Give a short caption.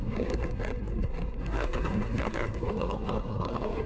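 Yamaha Aerox 155 scooter ridden over a rough, rocky off-road track: the engine runs under a constant clatter and scrape of the tyres and body over loose stones.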